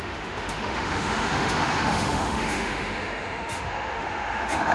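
Street traffic: cars going by, the noise swelling about two seconds in and again near the end.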